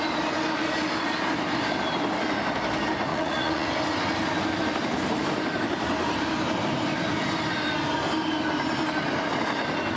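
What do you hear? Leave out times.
Intermodal freight cars, trailer flatcars and double-stack well cars, rolling steadily past on the rails: continuous wheel-on-rail rolling noise with a steady low hum, and faint high whines that slide down in pitch.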